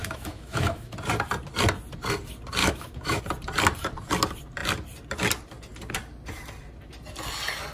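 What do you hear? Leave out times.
Handheld can opener cutting around the lid of a tin can.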